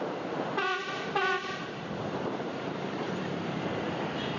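Two short horn blasts from a railway inspection train, one right after the other about half a second in, over the steady running noise of the train and street.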